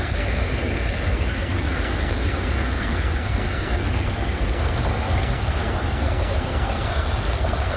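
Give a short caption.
A shallow rocky creek flowing over stones, a steady rushing trickle over a low rumble.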